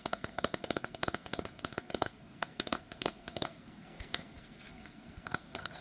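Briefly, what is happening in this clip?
Fast fingernail tapping and scratching on a hard, round shell held close to the microphone.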